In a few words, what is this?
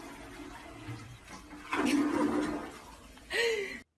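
toilet, dog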